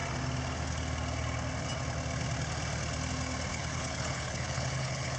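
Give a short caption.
Farmall H tractor's four-cylinder gasoline engine running at an even speed while the tractor drives along, with a steady low firing note.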